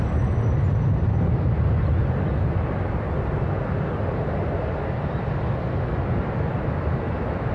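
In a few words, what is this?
jet airliner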